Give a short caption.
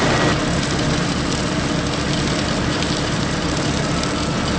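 Dewulf Kwatro self-propelled potato harvester running while it lifts potatoes: a loud, steady machine noise over a low engine drone.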